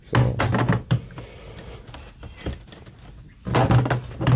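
GearWrench long ratcheting combination wrenches clicking and clattering against each other and their plastic storage tray as they are set into the slots, in two quick bursts of sharp knocks, one near the start and one near the end.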